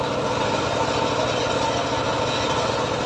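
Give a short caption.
Homemade circular saw rig running steadily, its blade ripping a teak log lengthwise as the log is pushed through; the sawing hiss swells and eases in stretches over the constant engine drone.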